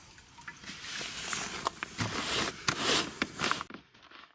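Handling noises from the deflated fabric hull of a Sevylor Adventure Plus inflatable kayak being folded on a wooden bench: irregular rustling with several sharp knocks. The sound cuts off abruptly about four seconds in.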